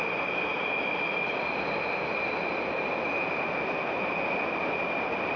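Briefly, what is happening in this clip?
Freight train hauled by BLS Cargo electric locomotives passing at a distance: a steady rolling rumble with a high whine held throughout.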